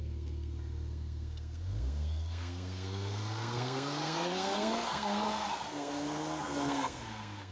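Audi TT engine idling, then revving up hard from about one and a half seconds in and held high as the front wheels spin in a burnout on loose dirt, with tyre and grit hiss over the engine. With the Haldex all-wheel drive switched off, only the front wheels are driven. The revs drop away about six and a half seconds in.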